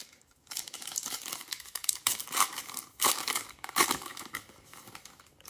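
Foil wrapper of a Panini Revolution basketball card pack crinkling and tearing as it is pulled open by hand, starting about half a second in with several louder rips.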